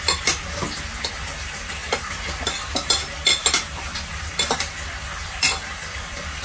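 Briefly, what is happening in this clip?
Kitchen handling sounds.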